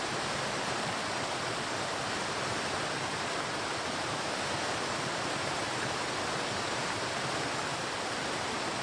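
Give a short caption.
A tiered waterfall cascading over rock ledges: a steady, unchanging rush of falling water.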